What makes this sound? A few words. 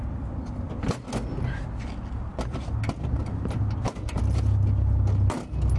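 halligan bar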